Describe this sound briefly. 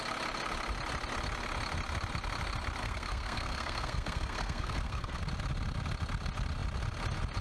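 Caterpillar C7 inline-six diesel engine idling steadily, heard up close at the engine bay.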